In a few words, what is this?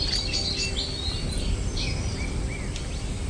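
birds and surf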